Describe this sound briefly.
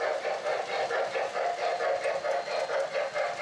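O-gauge model train running: an N&W J-class steam locomotive model pulling coal hopper cars over three-rail track, a steady rolling rumble and clatter with a rapid, even pulsing.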